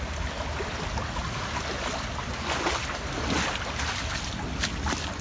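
Floodwater runoff flowing across flooded ground, with a few short splashes between about two and five seconds in.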